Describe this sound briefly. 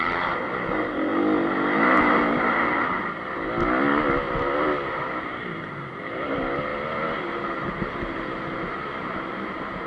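2014 Honda CRF250 motocross bike's single-cylinder four-stroke engine racing, revving up and down repeatedly through corners and straights, heard from the rider's onboard camera.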